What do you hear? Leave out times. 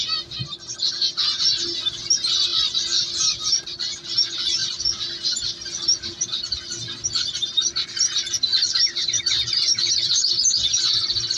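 Canary chicks cheeping rapidly and without pause, high begging calls at feeding time.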